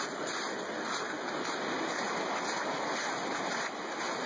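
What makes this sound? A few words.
footsteps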